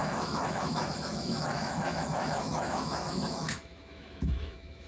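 Breath blown through a drinking straw in a string of uneven puffs, stopping with a click after about three and a half seconds. A low thump follows about a second later.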